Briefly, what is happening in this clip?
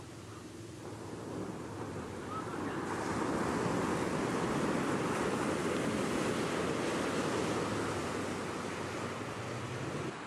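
Ocean surf breaking and washing up a sandy beach, the rush swelling and fading with each wave. The level jumps abruptly a few times.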